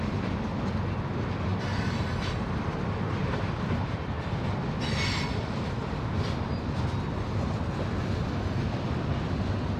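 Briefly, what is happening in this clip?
Freight cars of a mixed freight train rolling past: a steady rumble with wheels clattering over the rail joints.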